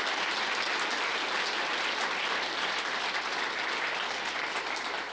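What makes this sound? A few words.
applause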